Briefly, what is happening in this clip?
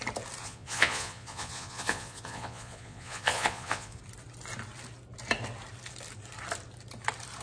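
A plastic slow-cooker liner crinkling and a metal spoon clicking against frozen chicken and frozen vegetables as they are stirred in a crockpot, in irregular crinkles and clicks.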